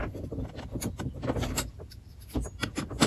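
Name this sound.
ratchet wrench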